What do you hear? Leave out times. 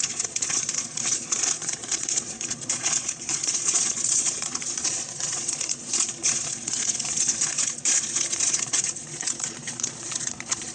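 Food-preparation handling sounds at a cutting board.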